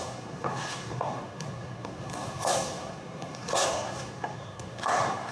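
Chef's knife cutting a carrot on a plastic cutting board: irregular sharp knocks of the blade striking the board, the loudest two near the end.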